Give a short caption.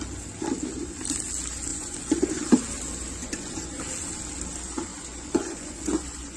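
Sliced onions frying in oil in a large aluminium pot, a steady sizzle, while a metal spatula stirs them with irregular scrapes and sharp clicks against the pot.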